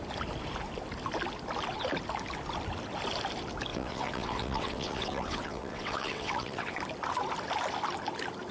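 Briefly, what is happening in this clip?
Water splashing and lapping against a kayak's hull as it is paddled, with many small irregular splashes.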